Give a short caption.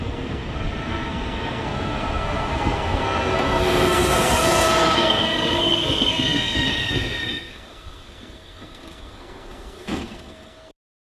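Passenger train pulling into a station, growing louder as it nears.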